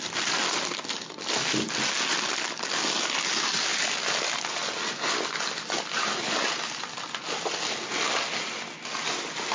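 Packaging of a box of frozen pancakes crinkling and crackling irregularly as hands struggle to open it, busiest in the first few seconds and easing off toward the end.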